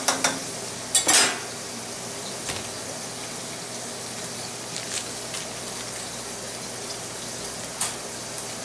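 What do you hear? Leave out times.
Hamburger patties sizzling in a stainless steel sauté pan, with scattered clinks and scrapes of a metal utensil against the pan as they are worked.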